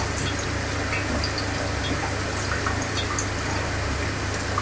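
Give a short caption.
Aquarium water circulation running: a steady low hum with faint, irregular little drips and ticks of water scattered through it.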